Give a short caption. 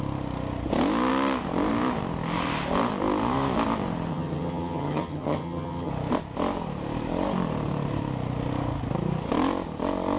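Kawasaki KX450F dirt bike's four-stroke single-cylinder engine running under load, its pitch rising and falling as the throttle opens and closes.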